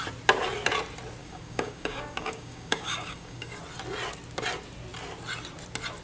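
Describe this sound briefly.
Slotted plastic turners scraping and tapping on an electric griddle pan as a giant rolled omelette is turned, over the steady low sizzle of egg frying.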